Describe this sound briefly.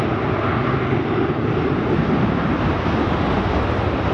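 Boeing 727-200 tri-jet on its takeoff roll, its Pratt & Whitney JT8D turbofans running at takeoff power through the run-up and lift-off. The sound is loud and steady throughout.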